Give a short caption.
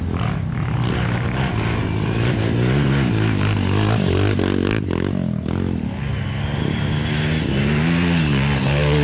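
Dirt bikes climbing a steep dirt trail one after another, each engine revving up and down loudly as it passes close by.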